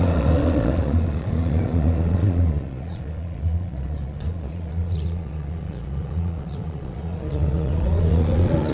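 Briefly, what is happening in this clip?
JCB 3DX backhoe loader's diesel engine working under hydraulic load, its pitch rising and falling as it digs and lifts the bucket.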